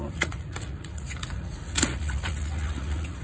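Camper's water pump running with a low steady hum as it draws antifreeze from a plastic gallon jug. Light clicks and taps from the jug being handled, with one sharp click about two seconds in, after which the hum grows stronger.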